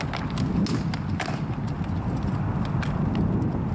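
Rattan swords striking shields and armour in a sparring exchange: a quick flurry of sharp clacks in the first second and a half, then a few single strikes, over a steady rumble of wind on the microphone.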